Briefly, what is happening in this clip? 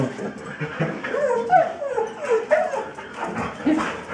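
Australian Shepherds whining and crying in excitement, a run of short cries that bend up and down in pitch.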